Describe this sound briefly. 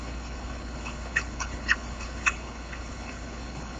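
A person chewing food with the mouth closed: faint, scattered small wet clicks and smacks at an irregular pace.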